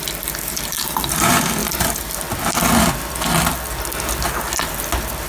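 Spatula stirring and folding thick semolina cake batter in a glass bowl: faint wet squelches with a few sharp clicks of the spatula against the glass.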